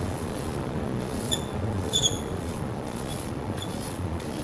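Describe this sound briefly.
Soft scratchy strokes of a drawing stick rubbed back and forth across paper held against a wall sign, taking a rubbing of it. Short high chirps come in pairs several times, louder than the rubbing.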